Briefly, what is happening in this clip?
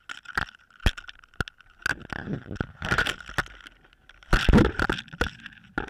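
Handling noise from an underwater camera hauled aboard a fishing boat: knocks, scrapes and rattles of the camera housing and its line swivel against the deck and fittings.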